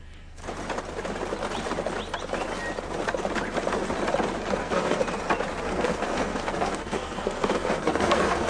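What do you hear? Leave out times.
Horse-drawn wagon on the move: a heavy draught horse's hooves and the wagon's wheels and harness clattering.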